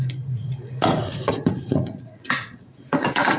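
Kitchen clatter: several sharp knocks and clinks of metal pots and a lid on a gas stove, over a low steady hum in the first second.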